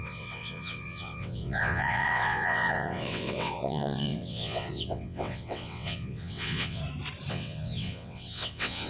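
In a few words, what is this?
rooster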